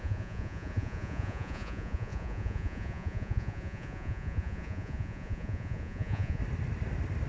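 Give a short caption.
Motorcycles running in city traffic: a steady low rumble of engines and road noise, heard from a camera mounted on a motorcycle, with a few faint clicks.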